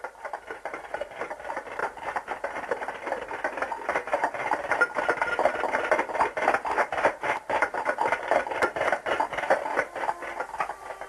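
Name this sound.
sound effect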